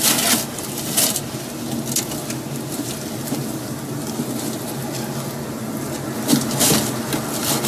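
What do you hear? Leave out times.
Hen shuffling in the straw of a nest box, with dry rustling and scratching in two bunches.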